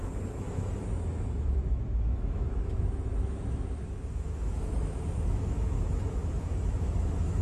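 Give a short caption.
Steady engine drone and road noise of a truck under way, heard inside its cab: a deep, unbroken low rumble.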